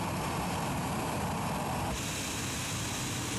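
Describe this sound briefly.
Boeing 737-800 freighter's CFM56 turbofan engines running at taxi power: a steady loud jet rush with a high turbine whine.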